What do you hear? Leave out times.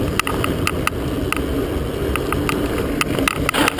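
Mountain bike descending fast on a dirt single-track trail: a steady rumble of wind and tyres, with rapid, irregular clicks and knocks from the chest-mounted camera banging on its mount.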